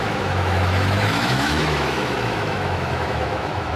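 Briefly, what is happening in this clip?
A rat-rod truck's diesel engine runs while the truck is driven.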